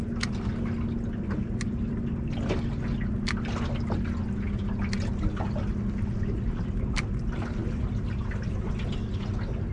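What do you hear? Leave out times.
Water lapping and slapping against the hull of a small aluminium boat drifting on choppy water, with scattered sharp slaps. A steady low hum runs underneath.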